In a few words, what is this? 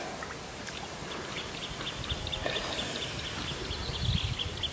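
animal call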